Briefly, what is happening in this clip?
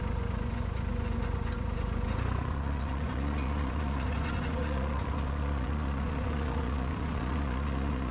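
Utility tractor's engine running steadily as the tractor drives.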